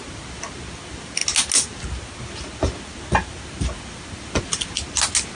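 A pen writing on a paper sheet: sharp clicks about one and a half seconds in and again near the end, with light taps and scratches between. Under it, the faint steady fan noise of a Supermicro SuperServer SYS-5028D-TN4T idling.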